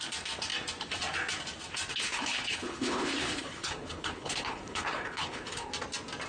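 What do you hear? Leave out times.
Popcorn kernels popping inside a covered metal pot: a fast, irregular run of sharp pops and ticks against the lid and pot walls.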